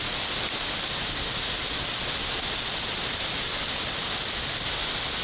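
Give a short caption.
Waterfall in heavy flow pouring down a narrow rock chute close by: a steady, unbroken rush of water.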